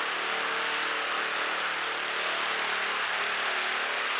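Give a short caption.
Garden tractor engine running hard under load while dragging a weighted stoneboat on a dirt pulling track.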